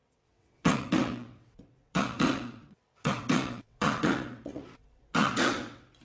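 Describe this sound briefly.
Hand work on small wooden pieces: about half a dozen loud rasping strokes on wood.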